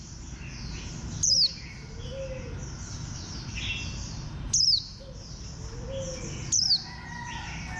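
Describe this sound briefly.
White-eye calling.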